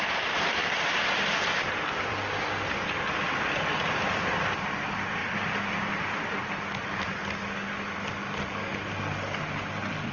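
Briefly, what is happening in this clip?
Model railway train running along the layout track, a Bachmann model of diesel No. 10000 hauling Pullman coaches: the wheels rattle and click along the rails over a low steady hum.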